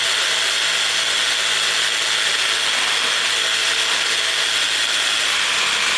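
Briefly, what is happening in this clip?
Two HO-scale Tyco slot cars running flat out on a dual rolling dyno, their small electric motors and gears giving a steady high-pitched whir.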